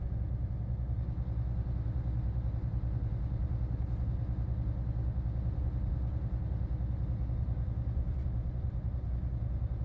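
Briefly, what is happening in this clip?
Volvo VNL780 semi truck's diesel engine running with a steady low drone while the truck drives.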